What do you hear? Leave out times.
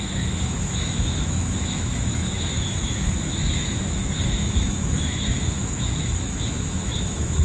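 Crickets and other insects calling.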